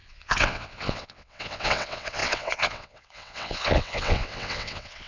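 Water splashing and churning right at the microphone, as the camera is dunked in muddy river water: loud, irregular surges with a brief lull about three seconds in.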